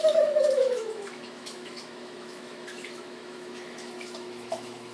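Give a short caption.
Water poured from a plastic cup over a puppy, splashing and dripping into bathwater, over a steady hum.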